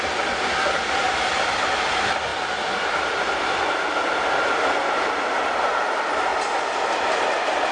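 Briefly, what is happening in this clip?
Freight train of tank wagons passing close by behind an electric locomotive: the steady rumble and clatter of wagon wheels on the rails.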